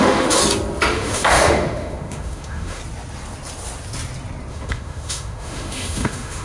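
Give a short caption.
Stainless steel griddle hard cover being lifted and hung by its hooks on the back of the griddle.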